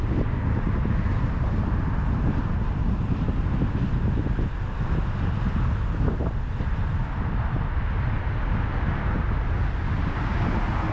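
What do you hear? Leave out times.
Wind rumbling on the microphone of a camera riding on a moving bicycle.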